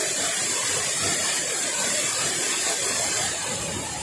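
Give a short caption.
Waterfall crashing into a pool at close range.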